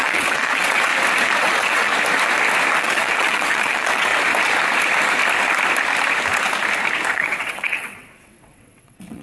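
Audience applauding, a dense steady clapping that dies away about seven and a half seconds in.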